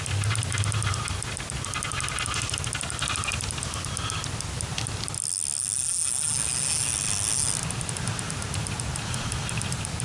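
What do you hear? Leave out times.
Fishing reel being cranked: a fast, steady mechanical ticking throughout.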